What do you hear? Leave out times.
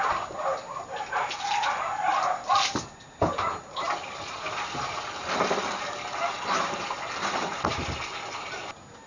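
A neighbour's dog barking noisily.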